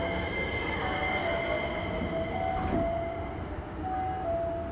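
Two-tone chime, a higher note then a lower one, repeating about every one and a half seconds over the steady hum and high whine of a Hankyu 9300 series electric train. A single knock comes about three seconds in.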